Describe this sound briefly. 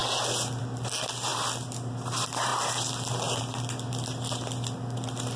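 Small plastic packets of diamond-painting drills crinkling and rustling in several short bursts as a strip of them is handled and laid out on a table.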